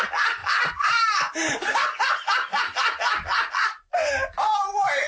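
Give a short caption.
Men laughing hard in quick repeated bursts.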